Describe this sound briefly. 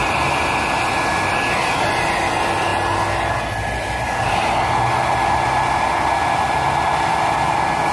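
HuanKwun handheld hair dryer running steadily, blowing hot air onto a vinyl decal to soften its adhesive for peeling, with a steady whine over the rush of air. The sound shifts briefly a few times as the dryer is moved.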